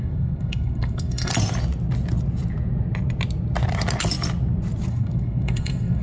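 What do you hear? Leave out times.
Mosaic nippers snapping pieces off the thick glass of a flower vase.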